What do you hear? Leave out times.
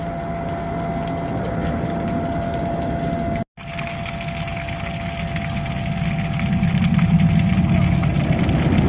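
An engine idling steadily.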